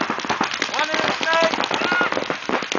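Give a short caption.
Paintball markers firing rapid, irregular strings of shots, with players shouting over them.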